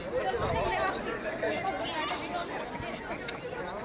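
Indistinct chatter of several people talking at once, with no clear words, going on steadily.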